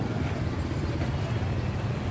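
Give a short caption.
Motorbike engines running close by in busy street traffic, a steady low hum.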